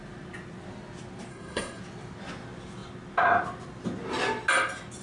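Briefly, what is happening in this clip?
Metal clinking and clanking of a home-gym cable machine's handles and clips being handled, with a few light clicks.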